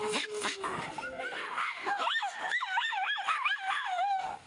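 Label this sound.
dog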